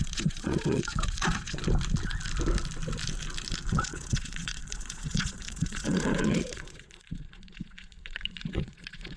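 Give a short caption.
Underwater sound picked up through a camera's waterproof housing: gurgling, bubbling water with many small clicks and a low rumble.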